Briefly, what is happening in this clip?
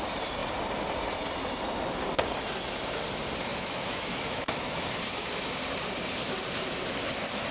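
Freight train cars rolling past close by.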